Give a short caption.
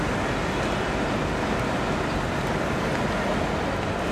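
Steady city road traffic noise, a continuous low rumble of vehicles with no distinct events standing out.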